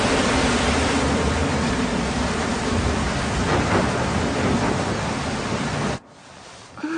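Heavy, steady rain, a soundtrack rain effect, cutting off suddenly about five and a half seconds in.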